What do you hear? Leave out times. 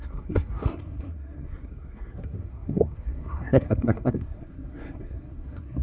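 Wind buffeting the microphone and sea chop around a kayak.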